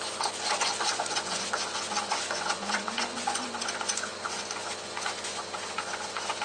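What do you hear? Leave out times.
A hand tap turned in a tap wrench, cutting threads in an aluminium oil pan, giving irregular clicks and ticks as bits of steel left in the threads from a broken bolt break out.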